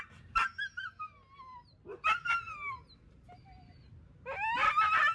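Wounded stray dog yelping and whimpering as it is handled, a sign of pain from its deep cut wounds: high, downward-falling cries in several bouts, with the longest and loudest run of cries near the end.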